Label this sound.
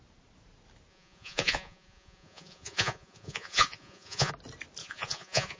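slime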